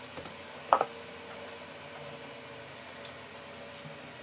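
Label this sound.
router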